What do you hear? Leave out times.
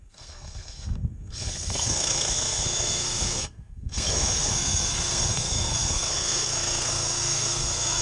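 Power-driven Malco corrugated metal shears cutting through a steel roof panel.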